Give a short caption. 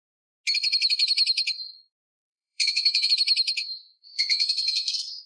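Orange-bellied leafbird (cucak cungkok) singing.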